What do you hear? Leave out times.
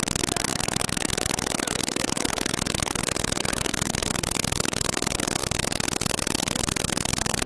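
Steady, loud, even hiss of a badly degraded recording, with no distinct sound standing out of it.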